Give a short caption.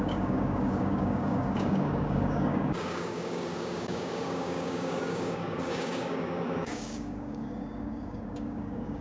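A die-casting machine running with a steady hum.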